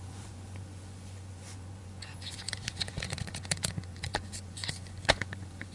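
An irregular flurry of sharp clicks and taps starts about two seconds in and dies away near the end. The loudest knock comes about five seconds in, over a steady low hum.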